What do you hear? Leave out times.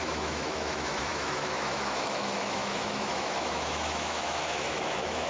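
The two PT6A turboprop engines and propellers of a DHC-6 Twin Otter floatplane running steadily as it pulls away from the dock, a deep drone under a hissing rush.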